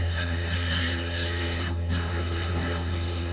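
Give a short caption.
Abrasive blasting in a blast cabinet, stripping paint from a steel toy truck part.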